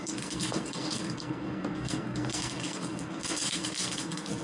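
Hollow plastic blind-box capsule balls handled and pried open by hand: a run of small plastic clicks and crinkles, busiest near the end.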